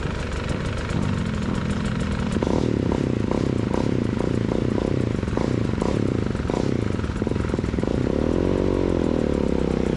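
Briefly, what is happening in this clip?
Quad bike (ATV) engines running and revving, the engine pitch rising and falling several times.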